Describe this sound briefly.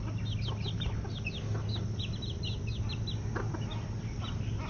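Young chickens peeping in short, high chirps scattered throughout, with some clucking, over a steady high-pitched whine.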